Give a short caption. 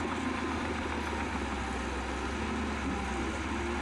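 Heavy earthmoving machine's diesel engine running steadily, a loud continuous low drone that holds without a break.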